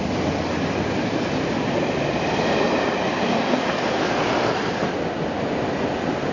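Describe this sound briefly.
A Class 47 diesel locomotive and its test coaches pass close by, with engine noise and wheels clattering over the rail joints. The sound dies down to a steady diesel engine hum as the train draws away.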